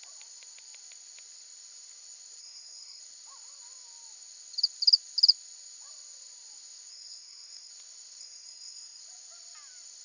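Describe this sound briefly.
Steady, high-pitched, cricket-like insect chorus.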